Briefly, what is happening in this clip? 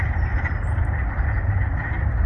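A spring chorus of many frogs calling together.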